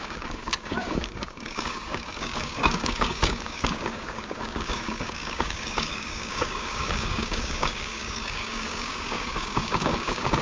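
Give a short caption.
Mountain bike riding down a dry dirt singletrack: tyres rolling over dirt and the bike rattling with many sharp clicks and knocks over bumps, with wind rumbling on the camera microphone.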